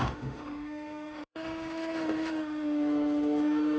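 Hand-held immersion blender running in a stainless steel saucepan of thick lemon cream, its motor humming steadily, with a few knocks against the pan. The sound breaks off for an instant about one and a half seconds in.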